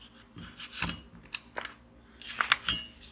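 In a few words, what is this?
scratching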